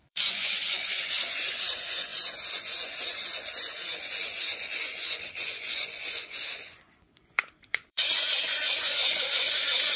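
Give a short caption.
Walking toy Hercules beetle's small motor and plastic gears running with a high whirr and fine rapid clicking.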